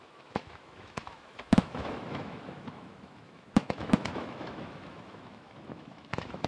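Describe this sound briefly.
Fireworks display.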